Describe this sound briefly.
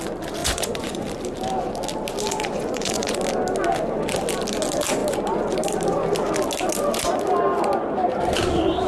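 Paper wrapper and backing of an adhesive bandage being torn and peeled by gloved hands.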